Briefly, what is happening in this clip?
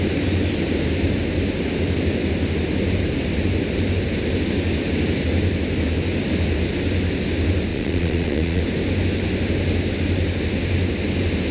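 Steady rushing of water pouring over a dam spillway, with a low hum underneath.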